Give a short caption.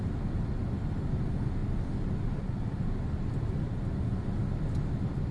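Steady low rumble inside the cabin of a Boeing 787-8 in flight, airflow and engines.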